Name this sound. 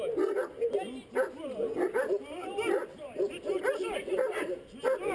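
dog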